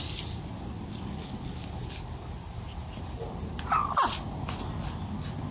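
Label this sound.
bird call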